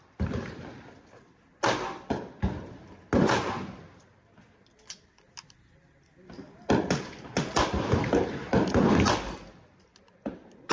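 Handgun shots on a covered range firing line, each a sharp crack with a short echo tail, coming at uneven spacing and varying loudness. A few shots come in the first half, then a short lull, then a quick run of about eight shots.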